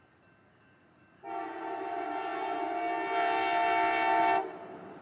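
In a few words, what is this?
train horn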